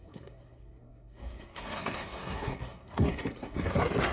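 Food packaging rustling and crinkling as groceries are handled and taken from a delivery box, starting about one and a half seconds in, with a knock about three seconds in.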